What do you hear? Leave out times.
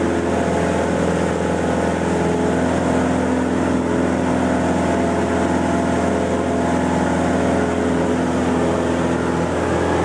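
Cessna 172M's four-cylinder Lycoming engine and two-blade propeller droning steadily during the climb-out after takeoff, heard from inside the cabin.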